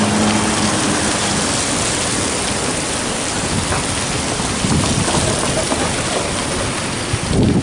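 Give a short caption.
Strong, gusty autumn wind rushing through street trees and blowing dry leaves along.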